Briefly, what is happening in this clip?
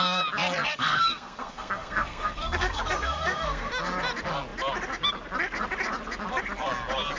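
A flock of domestic geese honking continuously, many calls overlapping.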